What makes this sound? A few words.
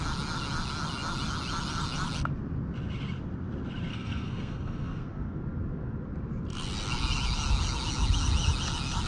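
fly reel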